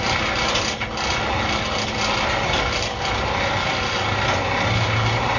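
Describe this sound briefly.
Wheelchair gear motor running off 12 volts, driving a Harbor Freight bike lift's pulleys and rope to lower a hanging bicycle: a steady mechanical hum and whir.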